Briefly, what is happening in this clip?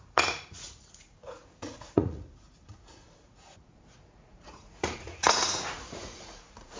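Hand tools working wood while a dovetail joint is cut: scattered knocks and clatters.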